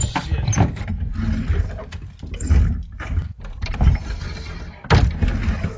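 Irregular knocks, scuffs and rustling of a person moving about a small room and settling in close to the microphone, with a loud knock about five seconds in.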